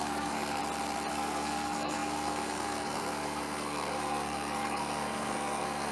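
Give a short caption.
Mercedes-Benz MBE900 6.4-litre inline-six diesel of a 2004 Freightliner FL80 truck running steadily at idle, with a steady whine over the engine note.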